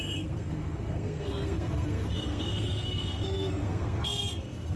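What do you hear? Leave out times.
Busy street ambience: a crowd of people talking over steady road traffic, with short car horn toots several times.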